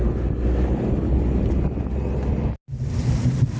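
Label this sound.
rainstorm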